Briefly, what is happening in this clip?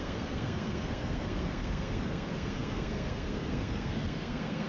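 Waterfall: a steady rush of water falling over rock, with no break or change.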